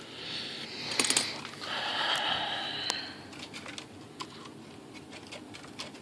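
Small metal linkage parts being handled and worked by hand: a scraping rub with a cluster of sharp clicks about a second in, then light scattered ticks and taps.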